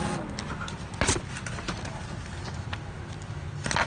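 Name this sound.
laser printer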